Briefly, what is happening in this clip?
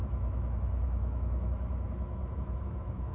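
Truck engine and road noise heard inside the cab while driving, a steady low rumble with a constant drone.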